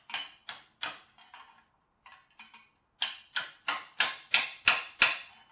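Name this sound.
hammer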